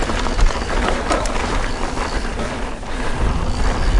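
Mountain bike rolling over sandstone slickrock, with wind rumbling on the camera's microphone and a few light knocks and rattles from the bike.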